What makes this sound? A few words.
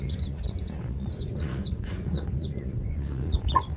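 chicks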